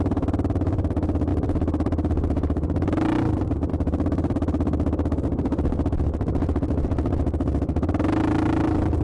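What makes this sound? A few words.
dirt bike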